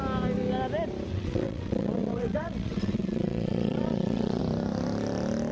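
A motorcycle engine idling close by, a steady low drone that comes up about one and a half seconds in.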